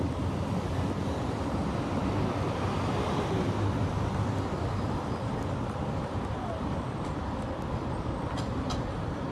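Steady street traffic noise: the continuous rumble and hiss of cars and buses on a busy city street, with a few light clicks near the end.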